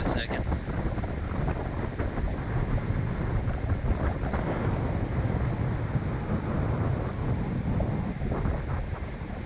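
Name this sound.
wind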